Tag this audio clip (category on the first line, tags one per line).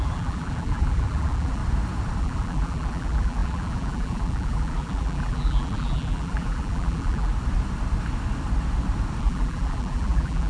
Soundscapes > Nature
nature
soundscape
natural-soundscape
alice-holt-forest
meadow
raspberry-pi
phenological-recording
field-recording